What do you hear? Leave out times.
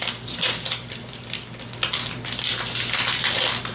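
Foil wrapper of a Pokémon trading-card booster pack crinkling and crackling as it is handled and torn open: dense runs of sharp crackles.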